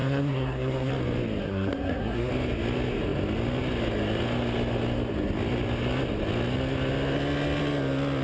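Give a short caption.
KTM quad's single-cylinder four-stroke engine heard from the rider's seat, revving up and falling back again and again as the quad is ridden hard over snow. There is one sharp knock late on.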